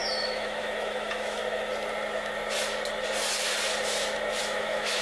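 Steady electrical hum with a fan-like whir and a constant low tone. About halfway through, bursts of hiss and rustling come and go.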